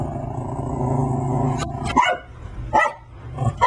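A low drawn-out growl for about two seconds, then a Brussels griffon barks three times in quick succession, short sharp barks under a second apart.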